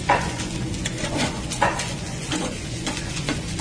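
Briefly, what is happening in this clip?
Soft, irregular taps and scrapes of a metal spatula working a frying egg in a small pan.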